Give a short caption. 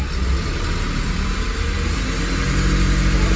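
Interior rumble of a 2009 MAN 16.240 bus's diesel engine and Voith automatic driveline, heard from the rear of the saloon while driving.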